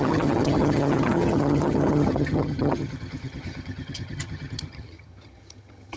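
Motorcycle engine running under a loud rush of wind on the microphone. It slows to an even putter that fades and stops about four and a half seconds in.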